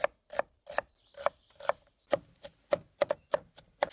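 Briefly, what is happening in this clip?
Kitchen knife dicing an onion on a wooden cutting board.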